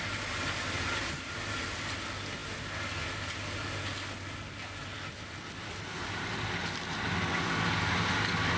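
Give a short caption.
Tractor engine running under load while it drives a trailed multi-rotor rotary mower whose blades chop through rough grass and saplings.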